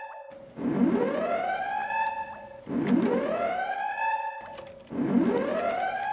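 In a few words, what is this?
alarm siren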